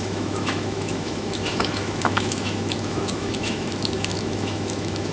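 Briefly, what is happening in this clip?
Slow loris biting and chewing soft banana: faint, irregular small wet clicks and smacks.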